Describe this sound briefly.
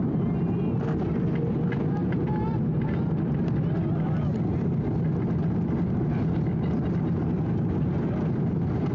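Loud, steady low rumble inside the cabin of an Airbus A330-200 as it lands and rolls down the runway: engine and airflow noise heard through the fuselage.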